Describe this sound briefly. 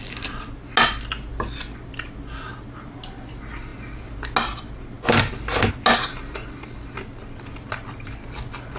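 Metal spoon and fork clinking and scraping against plates, a steel tray and a stone soup bowl while eating, with some chewing between. The clinks come singly and irregularly.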